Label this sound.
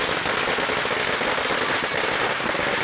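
fireworks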